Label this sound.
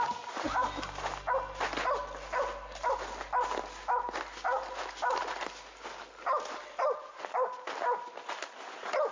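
dog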